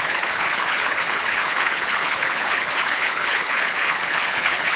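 Large audience applauding loudly and steadily, a dense, even patter of many hands clapping.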